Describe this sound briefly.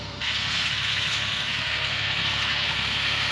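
Massey Ferguson 260 tractor's diesel engine running steadily while pulling a disc harrow through dry, ploughed soil.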